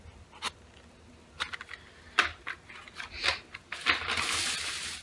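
Plastic shopping bag and packaging rustling and crinkling as items are handled, with a few sharp clicks and taps first and a longer spell of rustling near the end.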